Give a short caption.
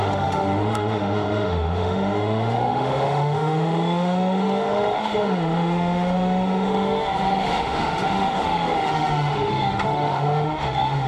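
Fiat Punto engine driven hard on a timed track run, revving up through the gears and dropping back under braking.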